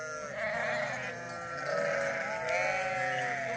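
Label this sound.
goat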